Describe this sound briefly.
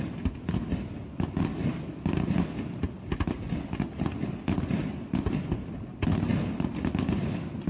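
Fireworks display.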